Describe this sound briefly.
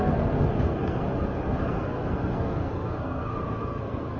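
Yamaha Tricity 300's single-cylinder engine through its stock exhaust, heard from the rider's seat.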